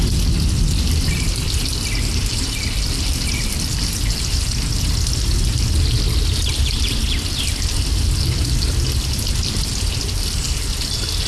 artificial pond, gutter
recorded june 1, 2008 - project: "hasenbrot - a private sound diary"